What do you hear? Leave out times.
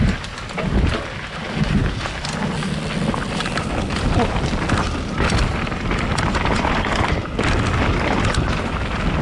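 Mountain bike riding down a rough dirt forest trail, heard from a helmet-mounted camera: wind buffets the microphone in a continuous low rumble, while the tyres on dirt and the bike rattling over bumps give many sharp knocks throughout.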